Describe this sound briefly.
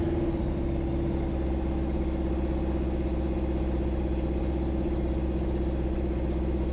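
Light aircraft's piston engine and propeller running steadily at low power on the ground, heard from inside the cockpit.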